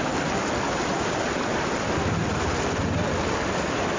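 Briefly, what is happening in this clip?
Floodwater rushing across a road, a steady rush of water.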